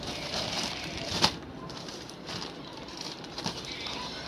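Plastic courier mailer bag rustling and crinkling as it is handled and turned over, with one sharp click about one and a half seconds in.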